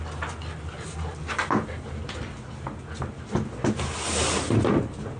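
Golden retriever puppies moving about on a hard floor: scattered light knocks and taps, with a brief rustling hiss about four seconds in and a louder knock just after it.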